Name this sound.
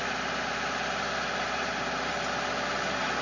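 excavator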